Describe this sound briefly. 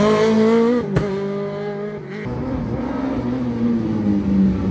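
Rally car engine running hard on the approach, its pitch climbing as it accelerates through the gears and dropping as it lifts and brakes for corners, several times over.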